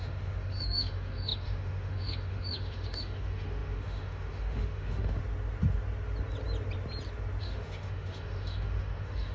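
Newly hatched baby chicks peeping: short, high-pitched chirps coming in bursts, over a steady low hum. A brief bump sounds about five and a half seconds in.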